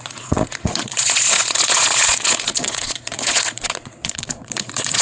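Foil blind-bag wrapper crinkling and tearing as it is handled and pulled open, with a knock under half a second in as the plastic toy capsule is pulled apart.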